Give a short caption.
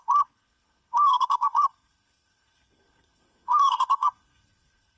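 Zebra dove calling.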